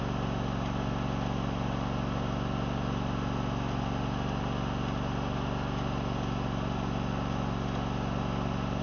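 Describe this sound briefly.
John Deere LX188 lawn tractor's Kawasaki engine running steadily, unbelievably quiet, running again after its fuel pump, fuel line and tank grommet were replaced.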